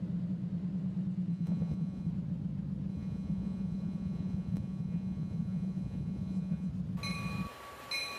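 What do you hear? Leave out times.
Passenger train passing close by.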